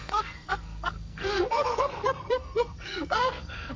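Rapid high-pitched laughter: a long run of short 'ha' syllables, about four a second, with a brief break about a second in.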